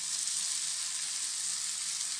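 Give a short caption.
Paneer, onion, tomato and capsicum sizzling steadily in a hot steel frying pan.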